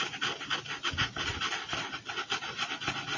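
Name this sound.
marker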